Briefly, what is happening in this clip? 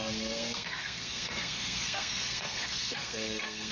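Diced carrots and onion sizzling in oil in a frying pan, stirred with a spatula whose strokes click and scrape against the pan.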